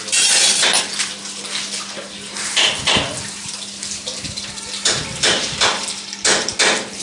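Long iron poker knocking and scraping against the concrete floor and the cast-iron firing doors of a hand-fired boiler, in irregular sharp metallic clanks, some in quick pairs. A steady low hum runs underneath.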